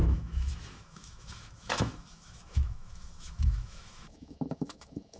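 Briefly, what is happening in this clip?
Stainless steel rolling pin with plastic depth-guide rings rolling out hot water crust pastry on a worktop: a run of light clicks and knocks over low rumbling strokes.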